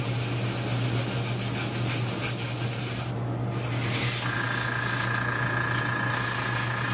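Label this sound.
airbrush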